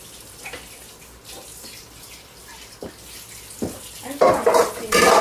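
Water running from a kitchen tap into a sink, faint at first, then loud splashing for about a second near the end.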